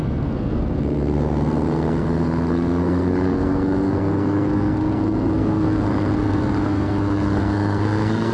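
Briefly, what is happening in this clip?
Cars at full throttle in a roll race, led by the built Dodge SRT-4's single-turbo four-cylinder on E85 with a McLaren 720S alongside, over heavy wind rush.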